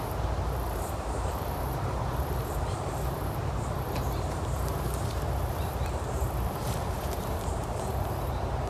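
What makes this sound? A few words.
insect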